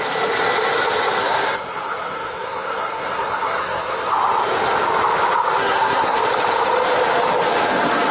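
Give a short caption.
Electric Lidingöbanan trams passing close on the rails: wheel-on-rail rolling noise and motor tones.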